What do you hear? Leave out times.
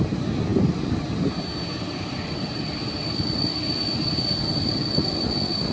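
PKP class EP07 electric locomotive hauling an intercity train as it approaches: a steady rumble.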